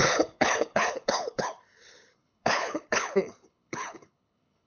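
A person with a heavy chest cold coughing hard: a rapid run of five coughs, then a pair, then a single last cough, from the fever and bad cough of a flu-like illness.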